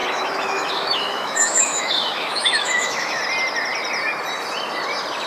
tondatei.de: ottostraße köln
vogelsang, straße, straßenbahn